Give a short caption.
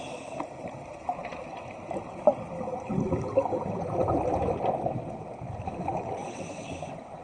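Scuba diver breathing through a regulator underwater.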